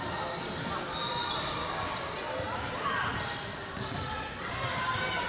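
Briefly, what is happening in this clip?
Basketball game on an indoor hardwood court: the ball dribbling and players calling out, echoing in a large hall.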